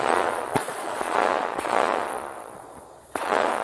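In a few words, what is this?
gunshot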